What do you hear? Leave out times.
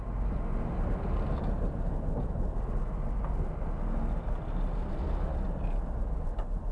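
Mercedes-Benz Atego truck's diesel engine and road noise heard from inside the cab while driving, a steady low rumble.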